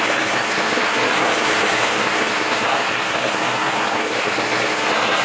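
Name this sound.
stream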